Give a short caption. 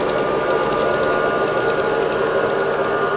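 LGB garden-scale model of a DB class 220 diesel locomotive running with a short train: a steady whine from its motor and gearing, with the wheels clicking and rattling along the track.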